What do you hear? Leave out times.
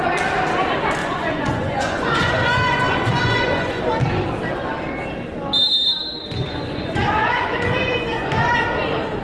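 Gym noise between volleyball rallies, echoing in a large hall.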